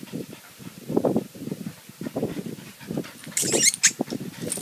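French bulldogs making short, irregular grunting and breathing sounds, several a second. A brief, higher-pitched rustle or scrape comes about three and a half seconds in.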